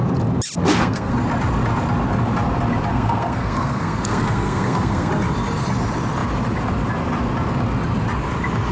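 Steady road and engine noise heard from inside a moving car's cabin, with a brief thump about half a second in.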